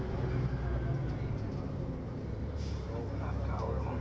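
City bus engine running with a steady low drone, heard from inside the passenger cabin, with faint passenger voices near the end.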